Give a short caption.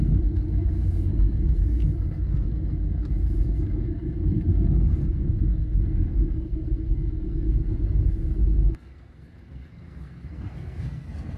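Maruti Suzuki Swift Dzire driving, heard first from inside the cabin as a loud, steady low engine and road rumble.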